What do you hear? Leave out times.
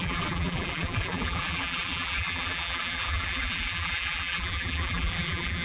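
Loud, steady rush of freefall wind buffeting a skydiver's camera microphone.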